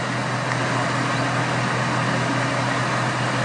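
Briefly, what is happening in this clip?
DB Class 644 Talent diesel-electric multiple unit running into the platform: a steady low engine drone under an even hiss.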